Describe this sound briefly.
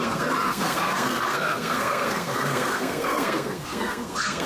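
Monkeys (macaques) calling.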